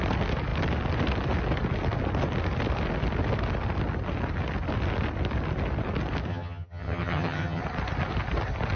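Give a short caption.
Wind buffeting the microphone on a Yamaha R15 V3 sport bike riding at speed.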